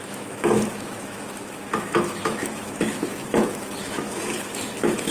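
Wooden spoon stirring thick mutton curry in a nonstick wok: several short scrapes and knocks against the pan over a faint sizzle.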